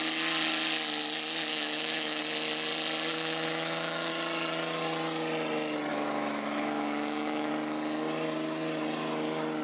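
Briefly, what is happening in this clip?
Off-road buggy engine held at high revs under full load as it climbs a steep sand hill.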